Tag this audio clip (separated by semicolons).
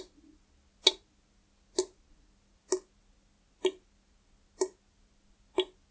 bathroom; drip; drop; faucet; sink; water